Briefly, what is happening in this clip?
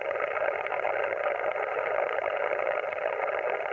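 Steady hiss of band noise from a transceiver receiving upper sideband on 27.580 MHz, the 11-metre band, held to the narrow voice passband of the receiver.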